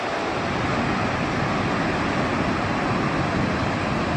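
Steady rushing of a flood-swollen waterfall pouring muddy water over a wide cliff edge after heavy rain, growing a little louder about half a second in.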